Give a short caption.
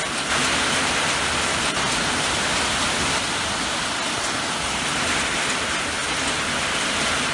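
Steady heavy rain falling, a dense, even hiss with a few slight shifts in loudness.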